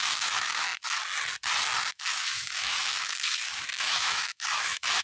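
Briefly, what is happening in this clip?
Velcro hook roll rubbed back and forth against Velcro loop rolls close to the microphone.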